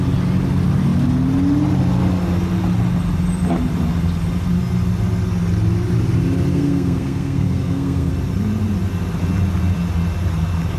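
Several supercar engines idle and rumble in a slow line of traffic. The engine note rises briefly about one and a half seconds in and again around five and a half to six and a half seconds in as cars pull through. There is a single sharp click about three and a half seconds in.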